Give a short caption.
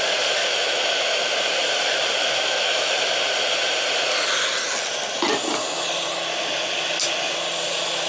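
Hot-air gun of a Yihua 878AD rework station blowing steadily, shrinking heat-shrink tubing over a soldered wire splice.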